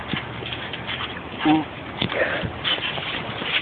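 Two people wrestling on a trampoline mat: scuffling with scattered soft knocks of bodies moving on the mat, and a short grunted "mm-hmm" under one and a half seconds in.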